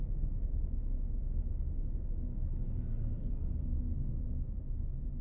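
Steady low rumble of a car driving along a road, with engine and tyre noise heard from inside the cabin.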